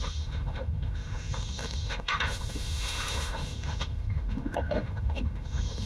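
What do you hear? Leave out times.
Rice-flour batter sizzling in a hot clay pan over a straw fire.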